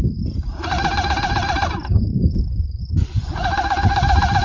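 Hose-fed paint sprayer spraying in two bursts of a pulsing buzz, the first about a second in and the second starting past the middle. A steady high whine sounds in the gap between the bursts.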